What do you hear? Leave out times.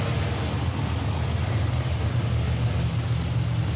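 Monster truck engine running loud and steady as the truck drives on the dirt.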